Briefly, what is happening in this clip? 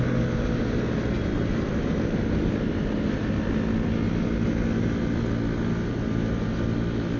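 Yamaha scooter's 155 cc single-cylinder engine running steadily at cruising speed, with wind and road noise.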